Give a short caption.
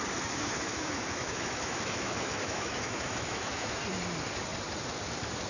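Flash floodwater rushing down a wadi channel: a loud, steady rush of muddy, fast-flowing water.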